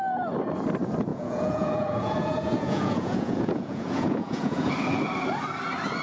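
Expedition Everest roller coaster train running fast along its track with a steady rumble and rush of air, and riders' long drawn-out screams over it: one ending just after the start, another around one and a half seconds in, and another starting near the end.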